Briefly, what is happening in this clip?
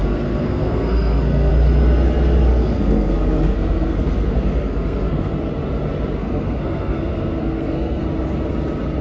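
Inside a 2003 Volvo B12BLE bus on the move.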